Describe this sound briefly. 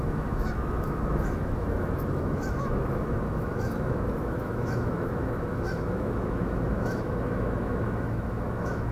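Steady low rumble as a steel bascule drawbridge lowers.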